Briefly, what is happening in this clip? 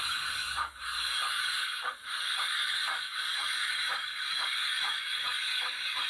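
DCC sound decoder in a Rapido Trains Hunslet 16" 0-6-0 saddle tank model playing steam locomotive chuffing as the engine pulls away: slow, quickening chuffs under a steady steam hiss.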